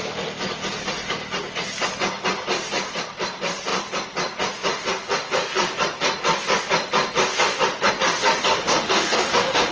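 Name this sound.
steam train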